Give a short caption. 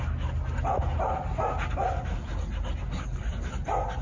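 Dogs panting hard during rough play.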